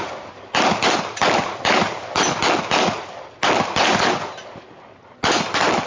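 Several handguns firing at once in an uneven string of about a dozen shots. Some shots come close together or overlap, in clusters with short gaps between them, and the last comes about five and a half seconds in.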